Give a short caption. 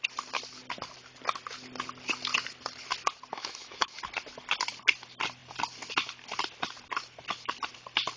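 Hooves of ridden horses clip-clopping on a dirt road, an uneven run of many sharp hoofbeats.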